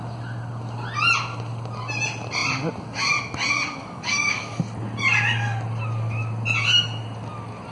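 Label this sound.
animal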